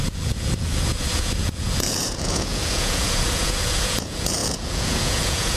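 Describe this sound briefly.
Camera drone's motors and propellers whirring steadily in flight over a low rumble.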